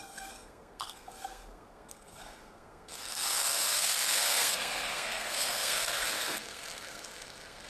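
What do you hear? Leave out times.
Kitchen handling sounds.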